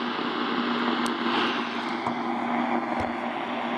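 Sony SRF-59 pocket radio tuned to AM, putting out steady static hiss with a low hum running under it.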